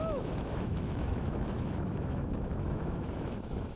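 Wind buffeting a phone's microphone while skiing downhill at speed, mixed with the skis running over groomed snow. A short tone that rises and falls is heard just after the start, and the noise eases slightly near the end.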